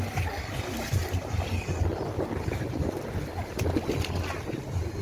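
Shallow sea water sloshing and splashing around children wading and thrashing in the waves, with a steady low rumble of wind buffeting the microphone.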